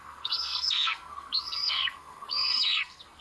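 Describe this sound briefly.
Raptor nestlings begging for food.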